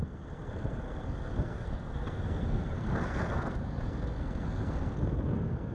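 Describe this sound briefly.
Yamaha XTZ 250 Ténéré's single-cylinder four-stroke engine running while riding on a sandy dirt track, its loudness rising and easing several times with the throttle, mixed with wind noise on the microphone.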